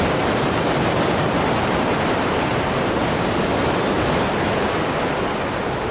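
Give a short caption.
Ocean surf.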